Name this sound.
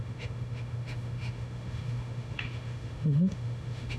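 baby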